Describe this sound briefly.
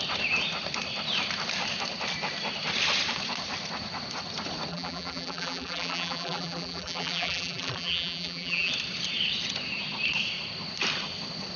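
Brush and stump pile burning: crackling with several sharp pops.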